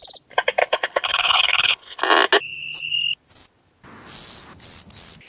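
A quick run of different insect calls spliced one after another: evenly spaced chirps, buzzing stretches, a steady high trill, and fast high-pitched pulses near the end, each piece breaking off abruptly into the next. These are calls of crickets and grasshoppers.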